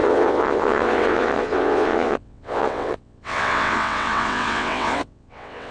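500cc two-stroke motocross bikes racing, their engines whining and rising and falling in pitch as they rev. The sound drops out abruptly three times.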